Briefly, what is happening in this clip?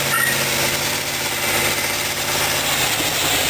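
Chrysler 318 V8 engine of a homemade articulated 4x4 tractor running under load while snowplowing. Its pitch drops and climbs back up a few times as the throttle is let off and opened again.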